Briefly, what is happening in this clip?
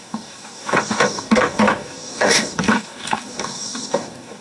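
Hydraulic cylinder being dismantled by hand: irregular metal clinks and knocks as the piston rod and piston are slid out of the barrel, with oil trickling into a plastic bucket.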